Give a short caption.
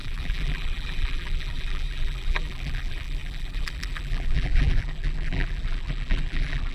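Mountain bike rolling along a dirt track. The Hope Pro 4 rear hub's freehub ratchets with a fast, steady buzz over the rumble of the tyres on the dirt and some wind on the microphone.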